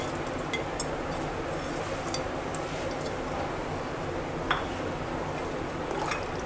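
A handful of light, scattered clinks and taps against a stainless-steel pot as a plate is emptied into it and the milk is stirred with a wooden spatula, over a steady low hiss.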